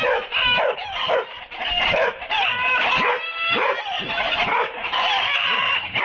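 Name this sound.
dog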